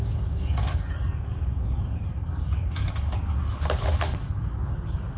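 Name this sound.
rumble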